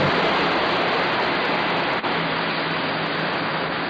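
Loud, steady rushing street noise, like traffic passing on the road, with a faint low hum joining about halfway through.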